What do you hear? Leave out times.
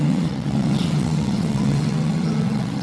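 Kitten purring steadily as it is stroked.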